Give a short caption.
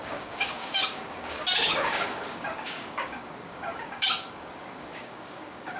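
Kakariki nibbling at food with small soft clicks.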